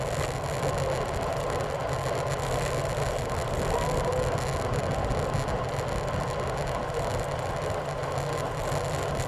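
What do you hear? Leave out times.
Steady wind and road noise on a bike-mounted action camera's microphone while riding a road bicycle, a constant rush with a low rumble underneath.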